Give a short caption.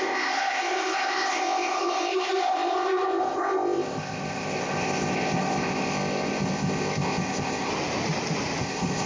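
Indian Railways WAP-4 electric locomotive sounding its triple-tone horn: a short single-note blast.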